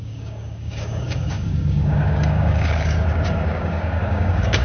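Oxy-acetylene torch flame burning with a steady low rush, which grows louder about a second in as the flame becomes large and yellow. There are a few sharp pops and crackles.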